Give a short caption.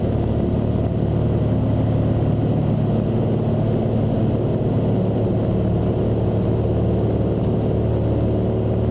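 1956 Cessna 172's Continental O-300 six-cylinder engine and propeller running steadily at low power as the plane rolls over a grass airstrip, heard from inside the cockpit.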